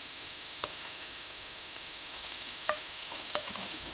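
Oil sizzling in a wok around pan-fried tofu and minced garlic on lowered heat: a steady hiss with a few sharp ticks.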